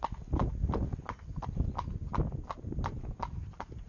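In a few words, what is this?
horse hooves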